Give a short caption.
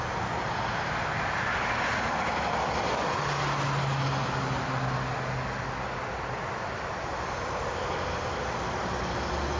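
Airbus A320 jet engines running as the airliner rolls along a wet runway.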